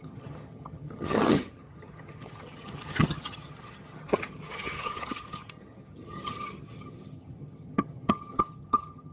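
Rustling and scattered knocks as chopped dead branches are handled, then a quick run of six sharp taps on the wood, about two a second, near the end.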